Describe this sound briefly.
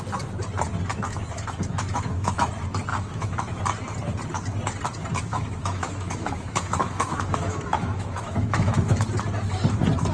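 Horse's hooves clip-clopping steadily on stone paving, pulling a carriage whose wheels roll along beneath.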